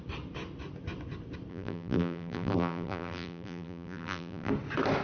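Rotary cutter rolling along an acrylic ruler, cutting through sticky board on a self-healing cutting mat: faint scratching, then about five short, louder rasping strokes from about two seconds in.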